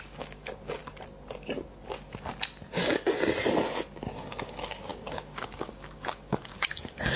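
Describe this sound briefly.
Close-miked eating sounds of spicy braised beef bone marrow.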